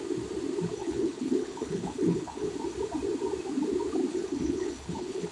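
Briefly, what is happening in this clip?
Water running and gurgling steadily, with faint insects.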